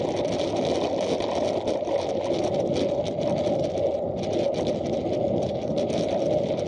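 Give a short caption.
Steady rolling noise of wheels on an asphalt path while travelling at an even speed, a dense hum with a fainter hiss above it, heard through an action camera's case.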